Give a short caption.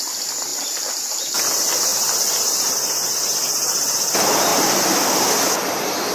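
A steady, high-pitched chorus of cicadas droning in summer woodland.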